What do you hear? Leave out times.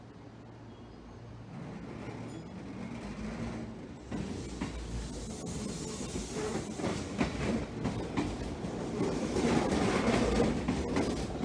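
JR 205 series (1100 subseries) electric commuter train pulling out and running past, its wheels clacking over rail joints.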